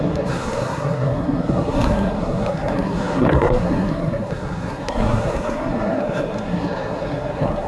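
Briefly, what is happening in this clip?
Longboard wheels rolling over asphalt: a steady rumbling roll with occasional sharp clicks and knocks as the wheels cross cracks and seams in the road.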